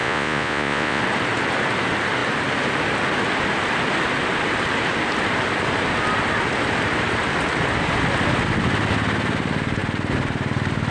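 Heavy rain pouring down in a steady hiss, growing louder and fuller about eight and a half seconds in.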